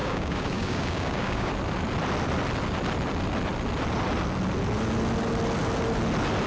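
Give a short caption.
Wind rushing over a wing-mounted camera on an E-flite Cessna 150 Carbon-Z RC plane in flight, with the hum of its electric motor and propeller shifting in pitch a few times underneath.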